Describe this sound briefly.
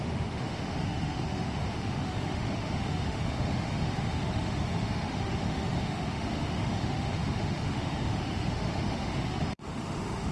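Steady rush of river water pouring over a dam spillway and churning in the tailwater below.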